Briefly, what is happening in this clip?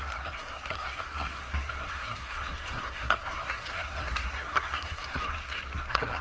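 Racing kayak under way, heard from its front deck.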